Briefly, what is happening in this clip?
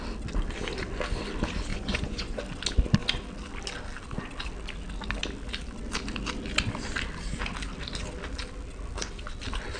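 Close-miked chewing of chicken biryani by two people eating with their hands, with many scattered sharp mouth smacks and clicks over a low steady hum.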